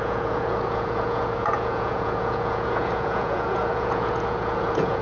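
Steady drone of a fishing boat's motor running, a constant hum with a held tone. Two short sharp knocks break it, one about one and a half seconds in and one near the end.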